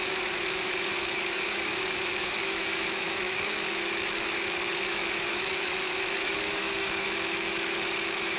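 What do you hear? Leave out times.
Eachine H8C mini quadcopter's brushed motors and propellers buzzing loudly and steadily, heard up close through the drone's own camera microphone.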